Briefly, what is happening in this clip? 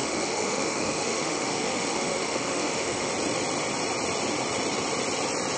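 1949 Spit-Fire A-100 alcohol blowtorch burning, its flame jet giving a steady, loud rushing hiss.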